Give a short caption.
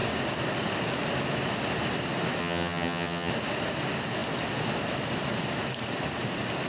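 Steady rainfall, an even hiss that holds without a break.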